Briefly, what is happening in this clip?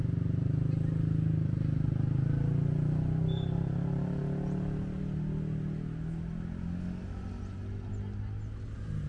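Outdoor street ambience.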